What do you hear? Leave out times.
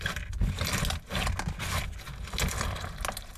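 Hands squeezing and kneading crunchy slime, giving a run of irregular crackles and pops with squishy thumps as it is pressed.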